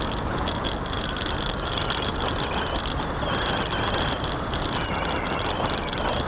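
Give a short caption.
Car driving along a road, heard through a small action camera mounted on its outside: a steady rush of wind and road noise.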